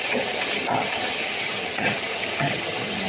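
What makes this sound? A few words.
frying vegetables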